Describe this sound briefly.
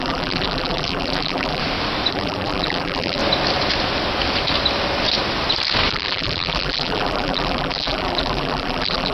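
Small birds at a seed feeder over a steady hiss.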